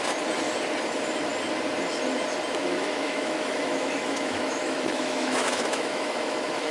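Steady road and engine noise inside a moving vehicle, with a faint steady hum and a few light clicks, the plainest about five and a half seconds in.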